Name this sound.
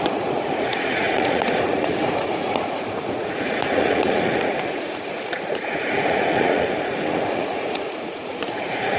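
ocean waves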